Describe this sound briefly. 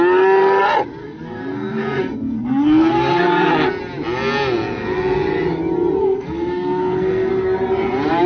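Black beef calves and cows, penned apart across a fence, bawling without a break: many long calls overlap, one starting as another fades.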